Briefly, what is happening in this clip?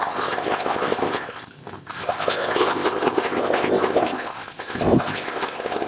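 Water sloshing and splashing as hands swish muddy toy cars back and forth in shallow water to rinse the mud off.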